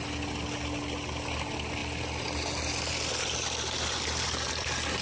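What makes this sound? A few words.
water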